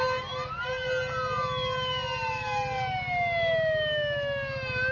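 A wailing siren: its pitch climbs quickly, then falls slowly over about four seconds and begins to climb again near the end. A second steady, held tone sounds with it, and a low, rapid throbbing runs underneath.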